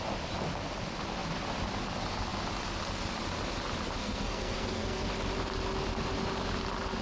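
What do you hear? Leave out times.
Daihatsu Hijet kei truck driving slowly up a gravel road.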